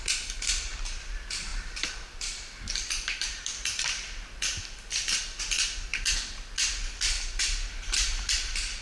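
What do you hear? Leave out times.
Paintball markers firing around the field.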